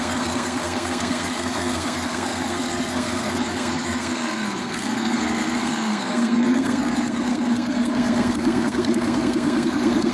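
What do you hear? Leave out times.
Soviet V-2-34 V12 tank diesel running on short open exhaust stacks, freshly started.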